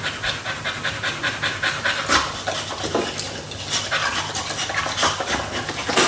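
Boxer dog panting quickly and evenly, about four breaths a second, with a few louder breaths; faint.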